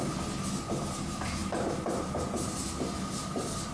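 Dry-erase marker writing on a whiteboard: a run of short, irregular strokes as the letters are drawn.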